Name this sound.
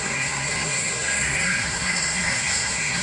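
motorglider engine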